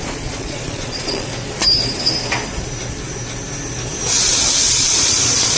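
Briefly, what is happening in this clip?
Paper log saw machine on a toilet paper production line, running with a steady hum and a few sharp clicks.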